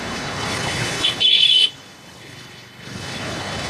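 Traffic noise on a wet road, with a high-pitched vehicle horn giving a quick double toot about one and a half seconds in, the second note held for about half a second. The background noise dips for a moment after the honk.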